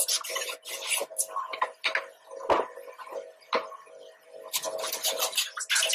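Water jet from a handheld pressure spray gun hitting the plastic housing and fins of an air conditioner indoor unit, in short irregular bursts as the spray is swept and triggered, over a steady hum. A single sharp knock about two and a half seconds in.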